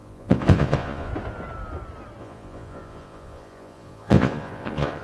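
Aerial firework shells bursting: three bangs in quick succession about half a second in, then another group of bangs near the end, each trailing off in an echo.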